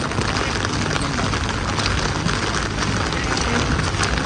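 Heavy rain falling steadily: an even hiss of many drops, with a low steady rumble underneath.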